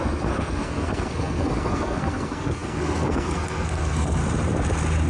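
Passenger boat's engine running steadily under way, a low hum that grows clearer about halfway through, with wind buffeting the microphone.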